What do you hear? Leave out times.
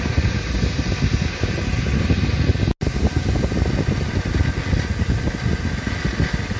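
Bench grinder running with a wire wheel, a steel Model T front-suspension part pressed against it to brush off rust: a loud, steady grinding rush.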